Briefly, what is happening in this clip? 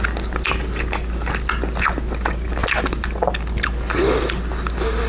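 Close-up chewing of a mouthful of breaded lemon chicken: irregular crisp crunches and wet mouth clicks as it is bitten and chewed.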